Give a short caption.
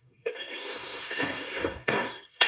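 Spatula scraping through vermicelli roasting in oil in a metal pot, tossing it in three long rustling, scraping strokes.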